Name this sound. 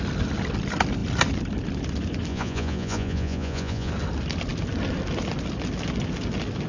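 ambience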